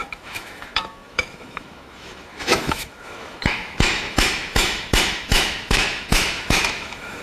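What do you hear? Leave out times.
Small hammer tapping on a bar set against a diesel injector in a Ferguson 23C cylinder head, jarring the rusted-in injector loose. There are a few scattered metal clinks first.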